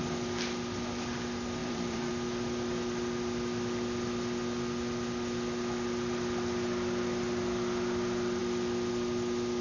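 A steady electrical hum with several held tones over an even hiss, unchanging throughout, with one faint click about half a second in.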